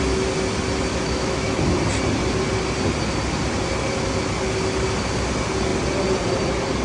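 Steady hum and hiss of air conditioning, with a few faint steady tones running through it.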